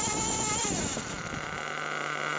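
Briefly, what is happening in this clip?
HPI Trophy 3.5 nitro buggy's small two-stroke glow engine running at high revs, its pitch wavering as the buggy drives over grass.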